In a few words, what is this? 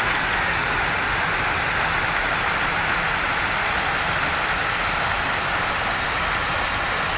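river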